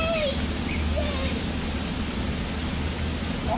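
A short high-pitched vocal sound near the start that falls in pitch at its end, then a faint outdoor background with a thin steady high-pitched whine and a low rumble.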